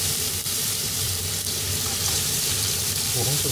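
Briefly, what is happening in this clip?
Slices of pork belly sizzling steadily in a frying pan over a gas flame.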